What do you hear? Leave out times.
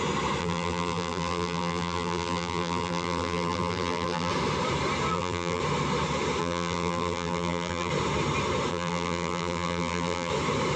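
Diesel engine of a JCB 205 tracked excavator running steadily under load as the machine drives down off a low-bed trailer.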